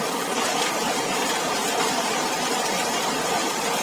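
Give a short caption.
Heavy rain falling on a zinc roof and splashing on wet pavement, a dense, steady hiss with no let-up.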